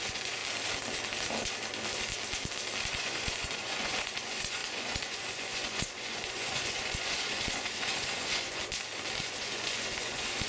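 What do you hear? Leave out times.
Stick-welding arc from a MegaTec 160EF welding inverter crackling and sizzling steadily as a coated electrode runs a vertical seam with a figure-eight weave. The electrode is held close to the plate, keeping the arc short.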